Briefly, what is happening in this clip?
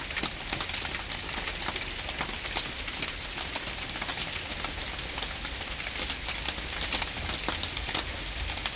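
Light rain falling steadily, with many close drops ticking.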